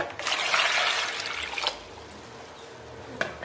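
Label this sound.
water pouring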